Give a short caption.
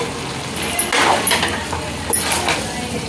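Spatula knocking and scraping against a non-stick pan while chopped tomatoes are stirred into the vegetables: about five sharp clicks.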